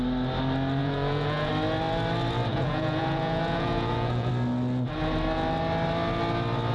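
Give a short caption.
BMW S54 3.2-litre straight-six in an E36 touring race car, heard from inside the cockpit at full throttle.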